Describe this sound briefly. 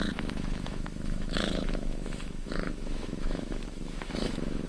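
House cat purring steadily.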